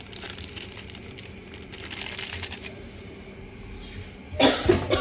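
Thin plastic seasoning sachet crinkling faintly as powdered stock is shaken out of it into a wok of stew. Near the end a short, louder vocal sound cuts in.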